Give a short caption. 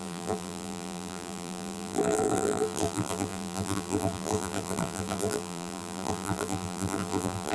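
Computer keyboard keys clicking as a password is typed at a prompt, in short runs of keystrokes with pauses between.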